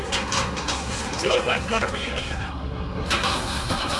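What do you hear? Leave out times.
A heavy diesel engine running steadily in the background, with people talking and scattered clicks and knocks.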